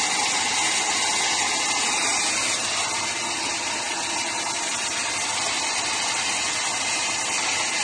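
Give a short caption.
Small handheld hair dryer running steadily while blow-drying a dog's fur: a loud, even rush of air with a faint steady high whine.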